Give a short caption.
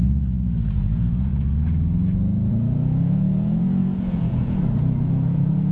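2007 Subaru STi's turbocharged flat-four running through a Borla Hush exhaust, heard from inside the car under acceleration.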